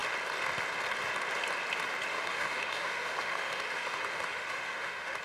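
Audience applause, many hands clapping steadily, dying down near the end.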